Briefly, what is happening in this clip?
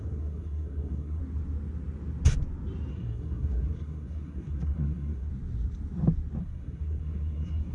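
Steady low background rumble with a few sharp clicks and knocks.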